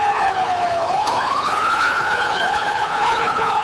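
Police vehicle siren wailing in a slow cycle: its pitch falls to a low point about a second in, climbs again, and starts falling once more near the end.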